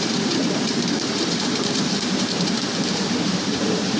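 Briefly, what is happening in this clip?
Steady rush and fizzing bubbling of aquarium aeration and water running through a room of fish-breeding tanks, even and unbroken throughout.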